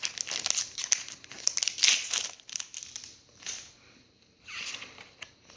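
Foil Pokémon booster-pack wrapper crinkling in the hands as the opened pack is handled, dense for the first two and a half seconds and then thinning to a few scattered rustles.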